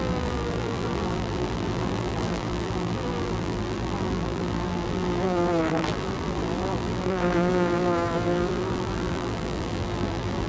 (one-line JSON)
{"title": "Utena, Lithuania, bees in thymes", "date": "2019-07-30 14:50:00", "description": "polination: bees in thymes", "latitude": "55.49", "longitude": "25.72", "altitude": "178", "timezone": "Europe/Vilnius"}